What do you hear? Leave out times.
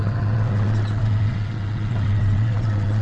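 Heavy diesel engine of earthmoving machinery running with a steady low drone, its note shifting briefly a few times.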